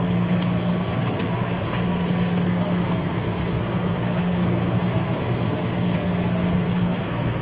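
Steady low mechanical hum with a few faint clicks scattered through.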